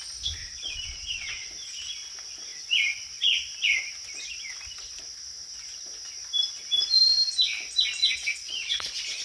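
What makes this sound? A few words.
songbird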